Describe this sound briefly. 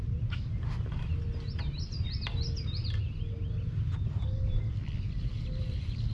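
Outdoor ambience.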